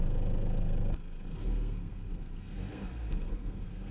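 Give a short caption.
Audi A3 8V's 1.4 TFSI four-cylinder petrol engine running, heard at the tailpipes, first through the standard exhaust with its rear back box, its level rising and falling.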